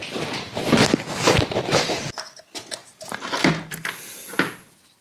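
Irregular handling noises: knocks, clicks and rustling. The background drops suddenly a little over two seconds in, after which a few more knocks come as a Hall sensor and its tester are handled on a metal bench.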